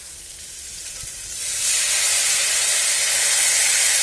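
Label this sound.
water sizzling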